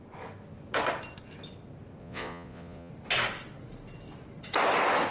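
Objects being handled and set down on a kitchen counter: a few separate knocks and clatters, then a louder, rougher clatter lasting about half a second near the end.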